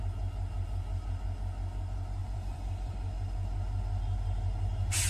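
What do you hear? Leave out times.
Diesel locomotive of a passenger train drawing slowly closer and passing.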